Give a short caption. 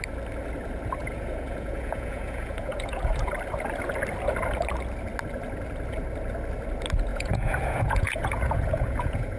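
Sea water sloshing and gurgling against a fishing boat, over a steady low rumble, with irregular louder splashes and knocks.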